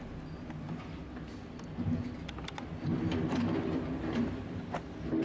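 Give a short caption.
A motor vehicle's engine running.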